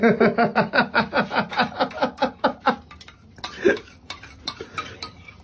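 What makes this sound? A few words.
spoon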